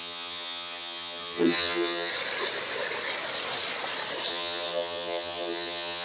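Sleet falling, a faint steady patter of ice pellets. About one and a half seconds in it cuts suddenly to a small mountain brook running over rocks, a louder steady rush.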